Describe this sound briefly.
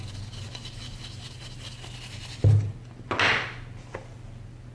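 Hands handling small metal iPhone 6 parts.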